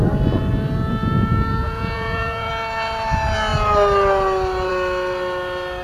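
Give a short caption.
Electric motor and propeller of an E-flite Scimitar RC model plane whining in flight.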